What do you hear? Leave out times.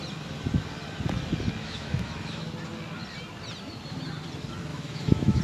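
Birds chirping.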